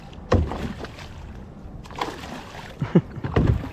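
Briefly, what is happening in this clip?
A hooked fish thrashing at the surface beside a boat as it is landed.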